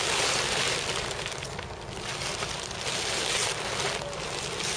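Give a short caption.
Plastic sack liner rustling and crinkling as it is handled close to the microphone, in irregular swells of noise.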